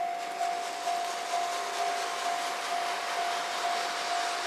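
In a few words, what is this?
crossing bell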